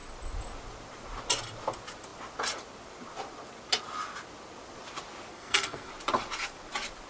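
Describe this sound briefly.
Cutlery clicking and tapping against a small metal pan while eating.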